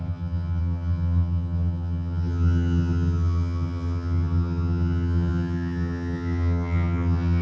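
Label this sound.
motorcycle engine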